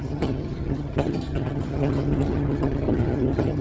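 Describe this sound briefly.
White Pass & Yukon Route passenger railcar rolling along the track: a steady low rumble with wheels clicking over the rail joints, heard from the car's open platform.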